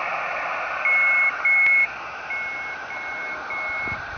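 Yaesu FT-817 HF transceiver's speaker hissing with band noise, with a high, steady Morse code tone keyed in five dash-length beeps starting about a second in.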